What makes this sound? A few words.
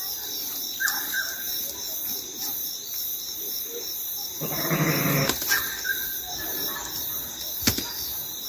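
sheep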